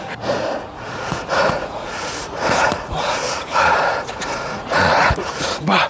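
Men breathing hard and panting, in repeated breathy gusts after a sword bout, with a few light knocks.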